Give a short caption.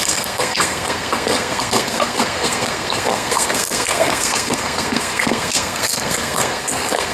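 Close-miked biting and chewing of crispy fried chicken: many sharp crunches and wet mouth clicks, with a few louder bites scattered through.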